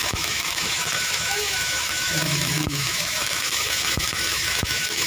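Meat and tomatoes frying in cooking oil in a wok, a steady sizzle, with about five sharp clicks or taps scattered through it.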